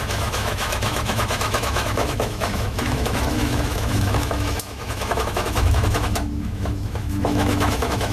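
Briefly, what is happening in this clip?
Boar-bristle shaving brush scrubbing lather over a bearded face.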